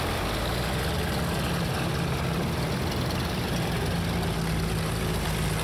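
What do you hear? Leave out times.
Engines of antique farm tractors running at low speed as they drive past one after another, a steady low drone.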